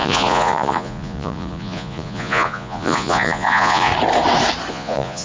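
A person's wordless vocal sounds, rough and guttural, in two stretches: one at the start and one past the middle. Under them runs a steady low hum.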